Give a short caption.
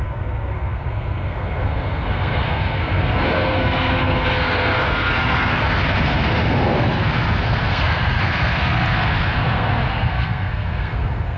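Rolls-Royce Trent XWB turbofans of an Airbus A350-900 at takeoff thrust on the takeoff roll.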